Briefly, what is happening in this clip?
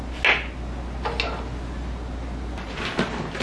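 Gear being handled indoors.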